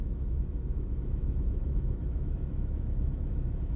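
Steady low engine rumble, heard from inside a car's cabin on a ferry's enclosed car deck.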